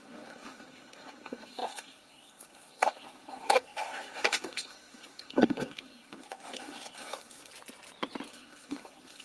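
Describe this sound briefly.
Pistachios being cracked open by hand and their shells dropped on the table: a string of irregular sharp cracks and clicks.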